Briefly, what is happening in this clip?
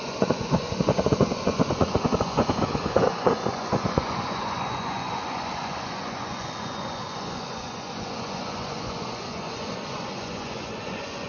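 Turbine-powered scale model helicopter (Vario EC-145) running up on the ground.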